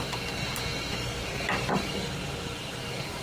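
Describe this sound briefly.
Scattered clicks and knocks of a wooden block and metal clamp parts being handled and tightened on a CNC router's spoilboard.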